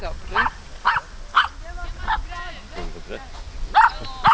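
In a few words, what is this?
dog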